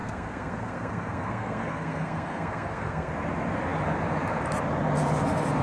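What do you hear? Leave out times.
Steady road traffic noise, an even rushing hum that swells and eases slowly.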